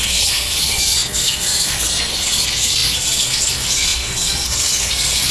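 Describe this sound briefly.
Zebra finches chirping: a dense, overlapping run of short, high chirps, with a steady low rumble underneath.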